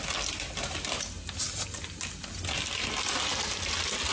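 Whole spices (cumin, shahjeera, cloves, cardamom) frying in hot oil in a nonstick kadai, giving an irregular run of fine crackles and ticks as the bay leaves go in.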